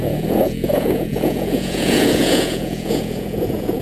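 Snowboard sliding over groomed snow, with wind rushing over the camera microphone; a brighter scraping hiss from the board's edge swells around the middle.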